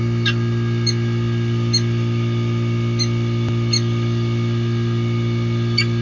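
Steady low electrical hum from the nest-box webcam's microphone, with short high bird chirps about six times, unevenly spaced.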